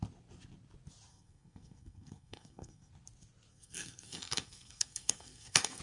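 Paper notebook inserts and their cover being handled: faint scattered ticks, then louder rustling and brushing of paper and card about two-thirds through, with a sharp rustle near the end.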